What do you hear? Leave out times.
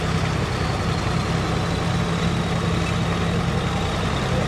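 Diesel tractor engines, a Swaraj 855 FE among them, idling steadily side by side while the hitched tractors stand still, with indistinct crowd voices behind.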